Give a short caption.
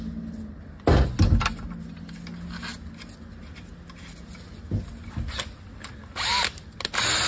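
Cordless drill/driver run in several short bursts, driving in the transmission filter bolts, with sharp metal clicks and knocks of bolts and parts between the runs.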